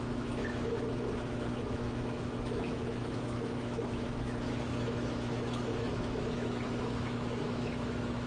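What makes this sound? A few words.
aquarium water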